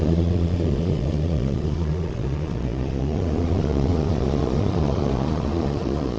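Tunnel car wash dryer blowers, a loud steady rush of air heard from inside the car, easing slightly near the end.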